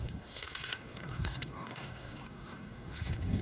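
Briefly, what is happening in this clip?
Outdoor ambience.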